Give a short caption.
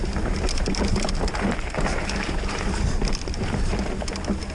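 Mountain bike ridden along a dirt trail: wind buffeting the helmet-camera microphone and tyres on dirt, with frequent clacks and rattles from the bike over bumps.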